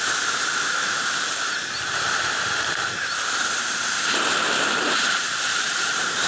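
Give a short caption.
A sport motorcycle ridden at speed, with wind rushing over the microphone and engine noise underneath.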